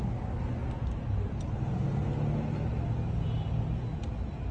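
Steady low rumble of motor vehicles, with a few light clicks.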